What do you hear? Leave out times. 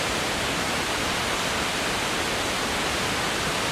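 Choshi Otaki, a wide waterfall on the Oirase Stream, pouring over its rock ledge into the pool below: a steady, unchanging rush of falling water.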